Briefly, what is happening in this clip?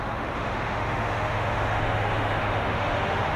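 Airbus A320neo's turbofan engines running at taxi idle as the airliner taxis after landing: steady jet noise.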